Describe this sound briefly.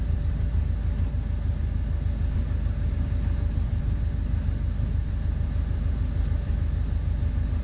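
Turbocharged flat-four engine of a 2002 Subaru WRX running at low speed, heard from inside the cabin as a steady low rumble.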